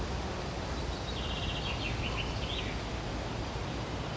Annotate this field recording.
Two, maybe three, Golden Orioles singing at each other from different positions in the landscape. The nearest one screeches once. Birch and beach leaves hiss in the breeze, a chaffinch sings in the distance and a woodpecker calls occasionally.